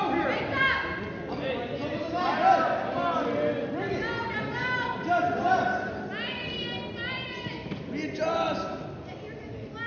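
Several voices shouting and calling out to wrestlers during a bout, overlapping one another. There are bursts of higher-pitched yelling about six to nine seconds in.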